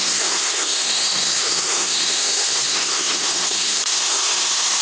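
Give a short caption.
Electric angle grinder with a sanding disc, abrading a carved wooden handrail section: a steady high motor whine over the rasp of abrasive on wood, swelling and dipping as the disc is pressed on and worked along the curve.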